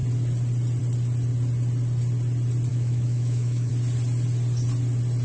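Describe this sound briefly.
A steady low hum at an even level, with a couple of faint ticks.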